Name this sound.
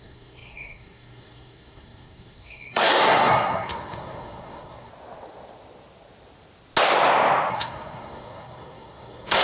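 pistol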